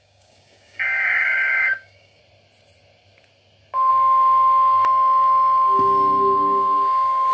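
NOAA Weather Radio emergency alert coming through a Midland weather alert radio: a one-second burst of buzzy SAME header data tones, a pause, then the steady 1050 Hz warning alarm tone, which starts about three and a half seconds in and holds. These tones announce an incoming warning message, here a tornado warning.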